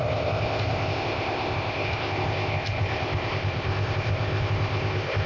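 Hoover 200M top-loading washing machine on spin, its empty drum turning with a steady motor hum and whir. The spin is working as it should.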